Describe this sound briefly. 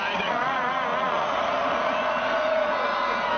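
Large rally crowd cheering and chanting, many voices at once.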